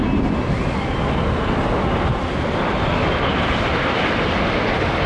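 Steady jet roar from a formation of five CT-114 Tutor trainers passing overhead, mixed with wind rumbling on the microphone. The roar grows a little louder and brighter in the second half.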